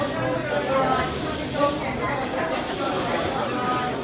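Repeated bursts of air hissing, each about a second long and coming back every couple of seconds over a low hum, from a stopped electric train standing at the platform, with people talking quietly in the background.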